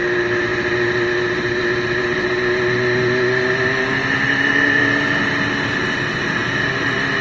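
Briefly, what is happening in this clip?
Sport motorcycle engine running under way, its pitch falling and rising with throttle and gear changes.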